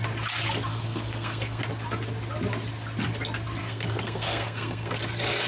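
Water splashing and dripping in short, scattered bursts with small clicks, over a steady low hum.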